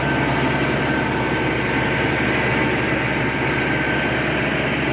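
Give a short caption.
Small engine of a hydraulic rescue-tool power unit running steadily, supplying pressure through the hoses to the spreader.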